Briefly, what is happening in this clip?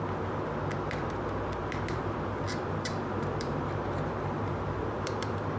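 Small hard plastic toy furniture being handled: scattered light clicks and taps as a miniature plastic armchair is turned in the fingers and set down, over a steady low hum.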